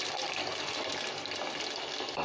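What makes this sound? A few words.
sizzling pan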